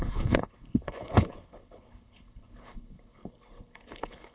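Handling noise as snack packages are moved and set down: a few knocks and rustles in the first second and a half, then faint scattered clicks.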